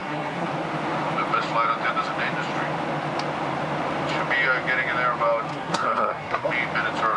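Steady jet airliner cabin noise from the engines and airflow during the climb, with indistinct voices over it several times.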